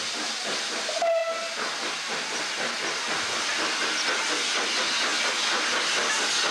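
0-6-0 steam tank locomotive running slowly past with a steady hiss of steam, and a short toot of its whistle about a second in.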